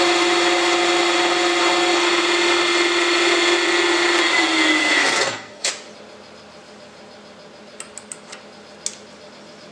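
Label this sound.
milling machine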